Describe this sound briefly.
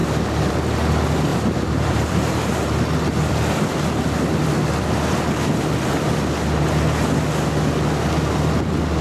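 Long-tail boat's engine running steadily at cruising speed, a loud, even drone.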